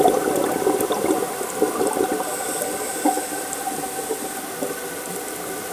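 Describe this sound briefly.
Scuba diver breathing through a regulator underwater.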